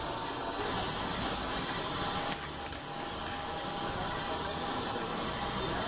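Steady roaring hiss of commercial kitchen background noise, with a few faint scrapes of a metal ladle in a steel frying pan as the sauce is served out.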